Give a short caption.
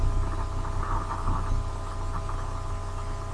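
Steady electrical hum: several faint constant tones over a low fluttering rumble.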